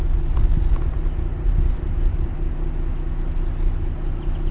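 Steady low rumble of a car driving: engine hum and road noise.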